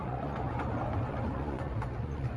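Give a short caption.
Ride noise aboard a miniature railway's open carriage: the small diesel locomotive's steady engine drone under the rumble of the wheels, with irregular clicks and rattles from the track and carriages.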